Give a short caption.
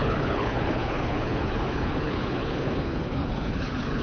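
Motorcycle riding at low speed: the engine running steadily under a constant rush of wind noise over the camera microphone.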